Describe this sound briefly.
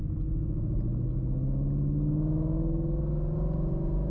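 2016 Shelby GT350's 5.2-litre flat-plane-crank V8, straight-piped with long-tube headers, accelerating and easing off several times, its pitch climbing and falling, with a few sharp cracks along the way.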